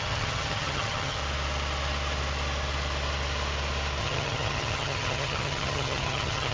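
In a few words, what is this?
airplane engine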